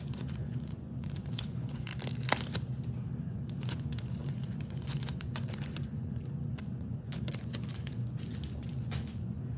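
Clear plastic jewelry bag crinkling as it is handled, in a run of irregular crackles, the loudest about two seconds in.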